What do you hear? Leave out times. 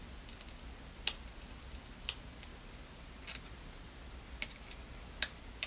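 Sharp light clicks and ticks of fingernails and small paper pieces being handled, about a dozen at irregular intervals over an otherwise near-silent room.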